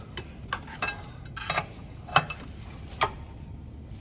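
Hand tools clinking against the fan clutch and water pump pulley: about seven light, separate metallic clicks and taps as a spanner wrench and wrench are worked onto the fan clutch.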